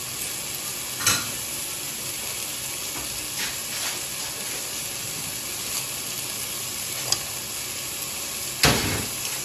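Chicken and vegetables frying in sauce in a pan, a steady sizzle, with a short knock about a second in and a louder one near the end.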